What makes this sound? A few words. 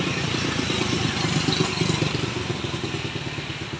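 vehicle engine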